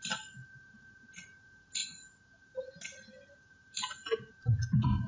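About five sharp clicks of a computer mouse, roughly one a second, over a faint steady high-pitched whine.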